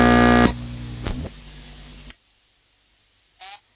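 Mains hum on an archival film soundtrack. About a quarter second in comes a loud half-second buzz tone, followed by a short falling glide. The hum cuts off abruptly about two seconds in, leaving near silence broken by a brief faint chirp near the end.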